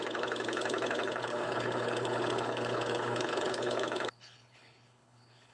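Benchtop drill press motor running with the bit drilling into a small metal block: a steady hum with fine, rapid chatter from the cut. It cuts off suddenly about four and a half seconds in.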